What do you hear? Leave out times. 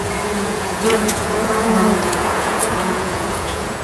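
Bumblebees buzzing in flight around the entrance hole of a wooden bee box.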